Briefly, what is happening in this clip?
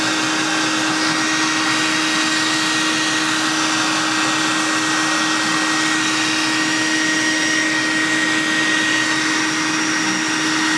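Honey bees buzzing, with a few clicks.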